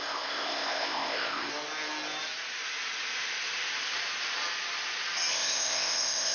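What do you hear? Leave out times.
Angle grinder cutting through rusted steel of a tractor trailer's frame, its motor whine dipping and recovering in pitch as the disc bites.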